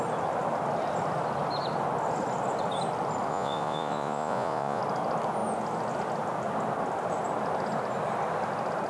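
Steady whooshing rush of an RC Freewing Su-35 model jet's twin electric ducted fans, heard from a distance as the jet flies low over the field.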